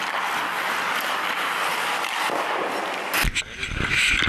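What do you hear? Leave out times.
Hockey skates scraping and carving on rink ice.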